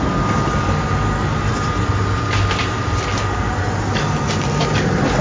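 Steady fan-like hum of repair-bench equipment with a faint high tone over it, and a few light clicks and rustles from about one and a half seconds in as parts are handled.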